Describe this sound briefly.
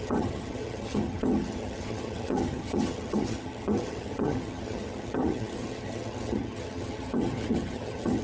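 A pad of 0000 steel wool rubbing finish restorer into a wooden chair seat with the grain: a series of short, irregular scrubbing strokes over a steady low hum.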